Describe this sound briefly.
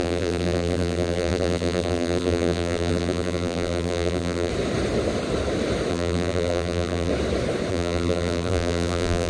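Steady rushing of a shallow river's current flowing past, an even wash of water noise with no breaks.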